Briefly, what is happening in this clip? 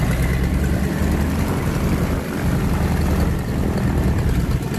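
Boeing Stearman biplane's radial engine running at low power on the ground, a steady deep drone heard from the open cockpit.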